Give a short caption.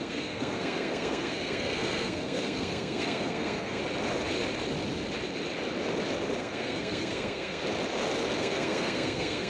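Skis hissing through deep snow with wind rushing over the microphone.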